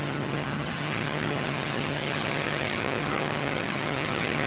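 Continuous roaring rush of noise from the head-on collision and explosion of two steam locomotives as the wreck burns and settles, with no separate crashes standing out.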